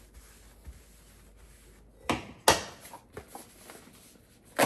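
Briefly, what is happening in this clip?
Kitchen countertop handling.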